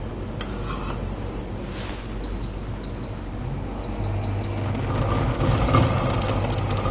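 Induction cooktop being switched on: four short high beeps from its touch controls, then, from about four seconds in, a faint steady electrical hum as the hob starts heating.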